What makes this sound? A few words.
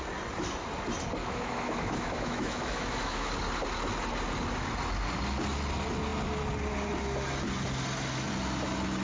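train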